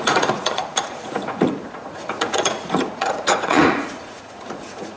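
Corroded ball-valve stem being turned by hand in its threads: a run of irregular gritty clicks and scrapes, with one louder click just before they stop near the end.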